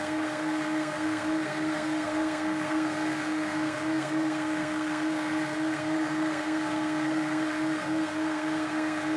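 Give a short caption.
Optimum 9200A high-speed blender motor running steadily with a constant whine, blending a thick green vegetable smoothie.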